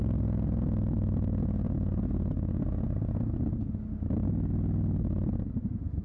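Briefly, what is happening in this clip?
Triumph Scrambler 1200 XC's 1200 cc parallel-twin engine running as the bike cruises.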